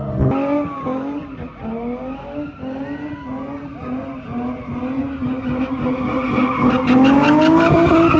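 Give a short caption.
Infiniti G35 sedan doing donuts: its engine revving up and down over and over while the spinning rear tyres skid on the pavement.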